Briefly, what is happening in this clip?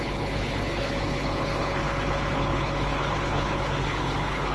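Flatbed tow truck's engine idling steadily, with a faint steady whine over it.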